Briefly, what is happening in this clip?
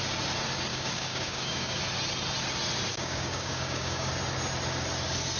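Double-wire chain link fence weaving machine running.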